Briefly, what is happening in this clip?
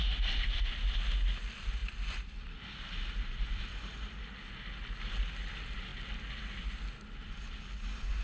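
Wind buffeting a GoPro's microphone during a fast ski descent, a gusty low rumble, under the hiss and scrape of skis on packed snow that swells and fades with the turns.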